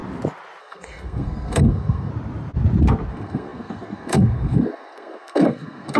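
A series of five sharp thumps, about one to one and a half seconds apart, the loudest about one and a half seconds in.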